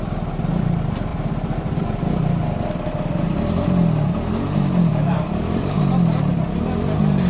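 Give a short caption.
Motorcycle engine revved up and down several times.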